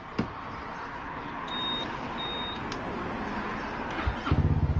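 Honda Forza 300 scooter giving two short high beeps, then its 279 cc single-cylinder engine starting from cold about four seconds in and idling with an even pulsing beat through an aftermarket exhaust freshly repacked with fibreglass.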